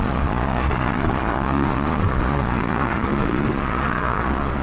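Street noise with a passing vehicle: a rushing sound swells and fades over a few seconds above a steady low rumble.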